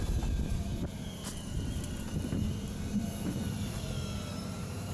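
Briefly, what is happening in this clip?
Fishing boat's engine running steadily: a low, rumbling drone with a constant hum.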